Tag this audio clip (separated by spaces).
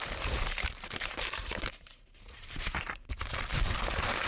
amazon bubble-mailer envelope foley handle open opening opening-package packaging perforation plastic product rip ripple rustle shake shipment shipping-material squish tap tape tearing ziplock